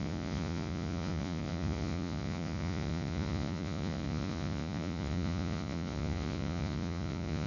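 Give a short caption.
Water rushing steadily over a river weir, a constant noise of falling water.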